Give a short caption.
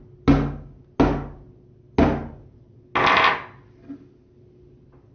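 Hardness-tester pick (Mohs 8 tip) struck down on a Corning-made tempered-glass screen protector on a phone.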